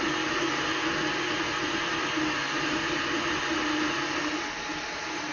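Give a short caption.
Anycubic i3 Mega FDM 3D printer running a print: a steady whir of its cooling fans, with the stepper motors humming and wavering in tone as the print head and bed move.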